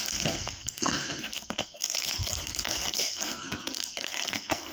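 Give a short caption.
Clear plastic shrink-wrap crinkling and tearing as it is picked at and peeled off a CD jewel case.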